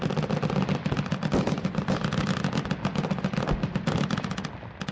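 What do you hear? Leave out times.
Massed gunfire from many weapons firing at once: a single bang.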